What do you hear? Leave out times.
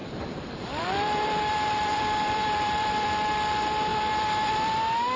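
Electric motor and propeller of a Multiplex EZ Star model plane, heard from its onboard camera.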